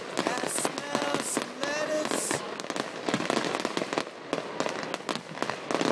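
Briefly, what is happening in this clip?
Fireworks display going off.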